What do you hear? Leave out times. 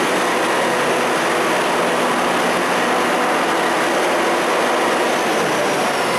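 Diesel generator set running steadily: a loud, even engine drone with a thin high whine on top.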